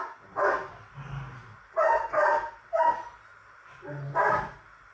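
A dog barking, about six short sharp barks in uneven bursts.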